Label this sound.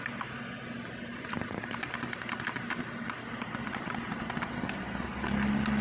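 controller buttons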